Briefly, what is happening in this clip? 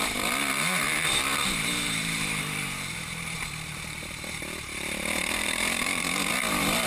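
Dirt bike engine heard from the rider's helmet, revving up and down through the gears, with a steady rush of wind on the microphone.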